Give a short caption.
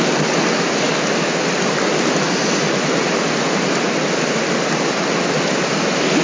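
Steady rushing of river water flowing past, with a few faint clicks.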